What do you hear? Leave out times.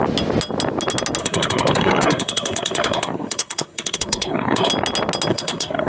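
Hammer blows on a rusted-on brake rotor, struck in quick succession to break it free of the hub.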